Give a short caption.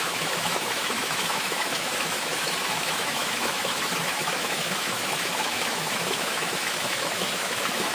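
Steady rush of a small stream of water running and trickling over rocks, with a few faint clicks.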